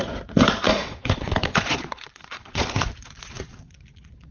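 Bubble wrap and plastic packaging crinkling and tearing as it is unwrapped by hand, in irregular bursts that stop about three seconds in.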